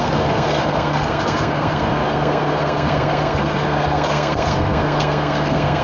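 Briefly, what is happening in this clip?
Large cardboard shipping box being handled and shifted.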